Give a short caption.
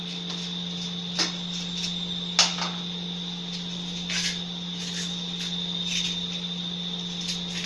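A steady low hum with a thin high whine, and scattered light clicks and taps of a knife and green banana peel against a bowl as bananas are peeled, a few of them sharper.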